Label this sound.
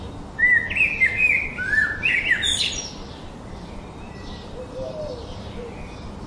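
bird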